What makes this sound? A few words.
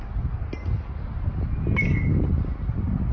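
baseball bat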